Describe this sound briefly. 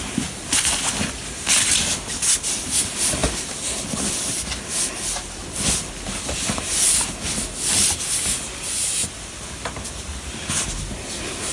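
Cloth rustling in irregular bursts as a baby blanket and doll clothes are moved about and handled.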